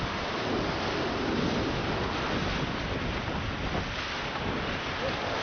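Whitewater rapids rushing loudly around an inflatable raft, with wind buffeting the camera's microphone in a steady low rumble.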